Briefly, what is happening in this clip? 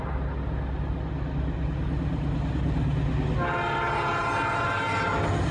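Norfolk Southern GE diesel locomotives sounding their horn for a grade crossing.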